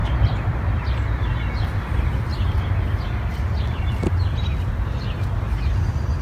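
Outdoor background: small birds chirping in short, high calls every second or so over a steady low rumble.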